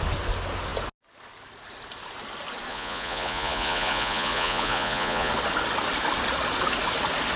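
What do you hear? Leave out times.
Shallow creek water running and trickling steadily, with water spilling from a concrete culvert pipe.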